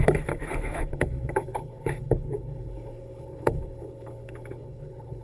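A fishing boat's engine running with a steady low hum. A second-long burst of rustling comes near the start, then several sharp knocks, the loudest almost four seconds in.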